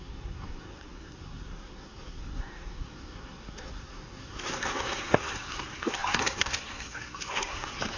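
Hooked trout splashing and thrashing at the water's surface as it is landed, in a run of irregular splashes that starts a little past halfway.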